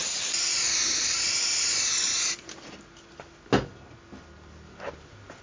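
Aerosol spray can of isopropyl alcohol hissing in one long burst of about three seconds, its tone wavering slightly, then cutting off sharply. About a second later comes a single knock.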